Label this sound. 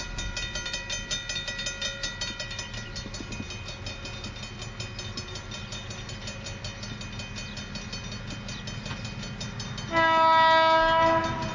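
train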